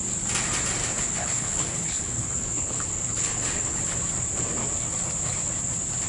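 Crickets chirping in a steady, high-pitched trill.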